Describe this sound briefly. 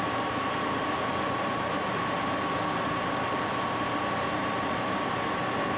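An 80-year-old Axelson gear-head engine lathe running steadily, its headstock gears giving a constant high whine over a mechanical hum.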